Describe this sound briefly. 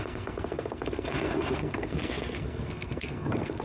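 Small flathead screwdriver scraping and clicking against the rubber seal boot and hub of a plastic pool-pump impeller as it pries the old shaft seal half out: an irregular run of scratches and light clicks, with a few sharper clicks scattered through.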